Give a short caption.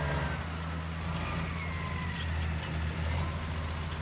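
Heavy diesel engine of earthmoving machinery working under load.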